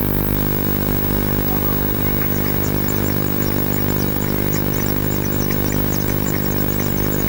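Blue tit nestlings giving rapid, very short high begging cheeps. They start about two and a half seconds in and grow denser, the sign that a parent is arriving with food. Under them runs a steady low hum.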